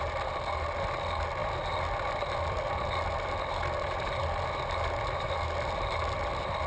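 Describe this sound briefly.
Wind buffeting the microphone of a handlebar-mounted camera on a moving bicycle, a steady rumble over a constant hum.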